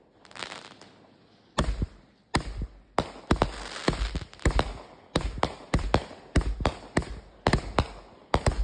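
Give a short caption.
World Class Fireworks "Honey Badger Don't Care" multi-shot firework going off.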